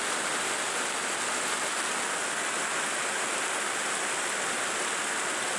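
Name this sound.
rain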